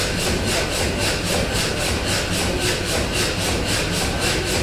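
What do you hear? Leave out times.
1904 Sulzer tandem-compound steam engine and the air pump of its condenser running steadily.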